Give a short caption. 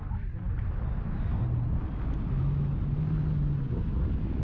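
Wind blowing across a pole-mounted action camera's microphone during a tandem paraglider flight: a loud, steady, mostly low-pitched buffeting.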